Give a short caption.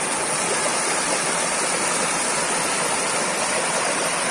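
Shallow rocky stream rushing over stones and a small cascade: a steady rush of water.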